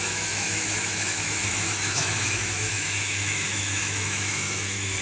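Steady hum and whir of an electric motor running, with a constant low drone and a hiss over it.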